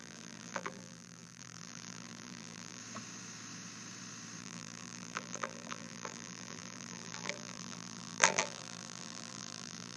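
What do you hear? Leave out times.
Takeuchi TB125 mini excavator's diesel engine running steadily while it digs.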